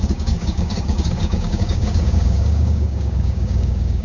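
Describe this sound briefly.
A Camaro's new four-bolt-main 350 small-block V8, still in break-in, heard from inside the cabin.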